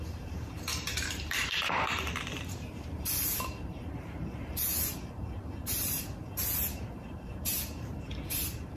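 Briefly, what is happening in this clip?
Rust-Oleum aerosol spray paint cans spraying in many short bursts of hiss with brief gaps, as a camouflage pattern is dabbed on freehand. A few louder knocks and clinks of the metal cans being handled come in between.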